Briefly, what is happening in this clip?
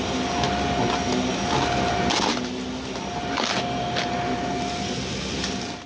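Shark Navigator upright vacuum running, a steady motor whine over airflow noise.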